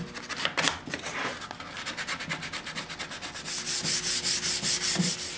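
Sandpaper being rubbed by hand over a bare wooden chair seat in quick, even back-and-forth strokes. The scratching grows louder and brighter about three and a half seconds in.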